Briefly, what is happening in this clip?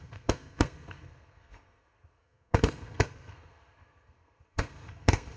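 Aerial firework shells bursting overhead.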